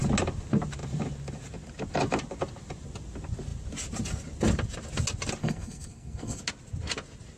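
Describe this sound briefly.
Irregular clicks, taps and knocks of hand work inside a car door as a new exterior release cable is fed into the door lock of a 2008 Range Rover L322.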